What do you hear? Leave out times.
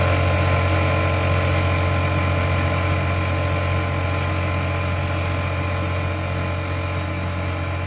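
Electric air compressor running steadily as it pumps up its tank, its motor working hard against the rising tank pressure.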